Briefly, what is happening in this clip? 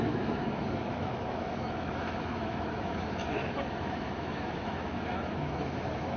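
Piston V-12 engines of World War II fighters (P-51 Mustang, P-38 Lightning) running steadily on the ground as a deep, even drone.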